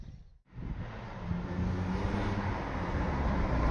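Mk2 Vauxhall Astra GTE 16v, a 2.0-litre 16-valve four-cylinder, driving along a street, its engine note and tyre noise growing louder as it approaches.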